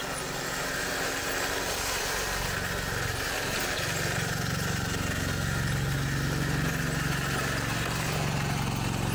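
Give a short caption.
Radio-controlled Tiger I tank model driving.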